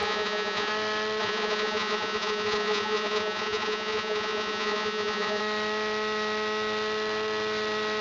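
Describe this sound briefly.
Small engine of a Basic 2000 radio-controlled aerobatic model airplane running steadily in flight, heard close up from inside the fuselage.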